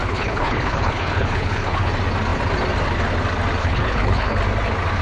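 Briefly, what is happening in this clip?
Allis-Chalmers 7045 tractor's six-cylinder turbo diesel running steadily.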